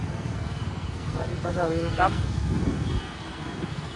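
Motorcycle engine running steadily with road noise while riding through traffic, a low even rumble. A short voice is heard near the middle.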